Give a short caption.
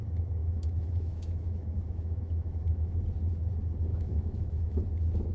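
Cabin view of a Ford Mustang being driven: a steady low road and drivetrain rumble, with a few faint clacks here and there from the front end. The owner puts the clacking down to worn front sway bar end links.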